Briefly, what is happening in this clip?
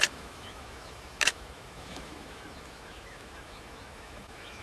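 Camera shutters firing in rapid bursts.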